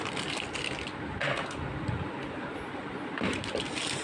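Crinkling and crackling of a metallised anti-static plastic bag being handled, with two louder sharp crackles about two seconds apart.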